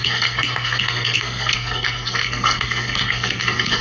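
Rapid, irregular clicking and tapping, several clicks a second, over a steady low hum.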